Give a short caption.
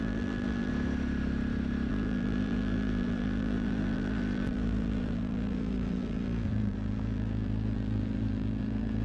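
Off-road vehicle engine running steadily while driving.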